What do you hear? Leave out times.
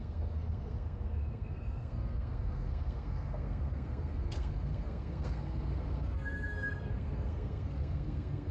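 Outdoor city ambience.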